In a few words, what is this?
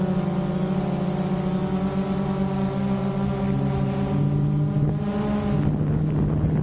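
drone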